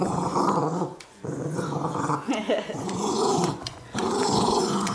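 A poochon dog play-growling over a ball: four rough growls of about a second each, with short breaks between them.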